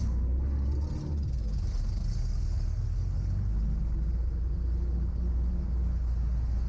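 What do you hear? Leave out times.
1966 Triumph Spitfire's four-cylinder engine running under way, heard from the open cockpit with the top down, with wind and road noise.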